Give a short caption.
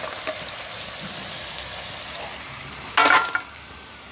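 Potato French fries deep-frying in hot oil, a steady sizzle.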